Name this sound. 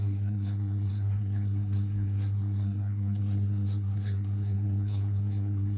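chewing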